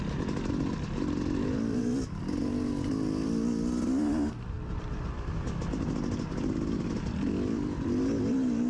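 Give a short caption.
Off-road dirt bike engine revving up and down over and over as it is ridden, the throttle rolling on and off with several brief cuts.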